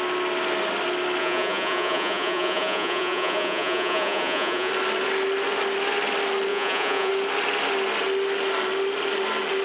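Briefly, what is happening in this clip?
Bobcat 3023 trencher tractor's small diesel engine and hydraulics running steadily, a loud whine over a rattling mechanical clatter.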